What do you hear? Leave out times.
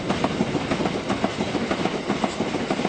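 A Class 66 diesel freight locomotive running past.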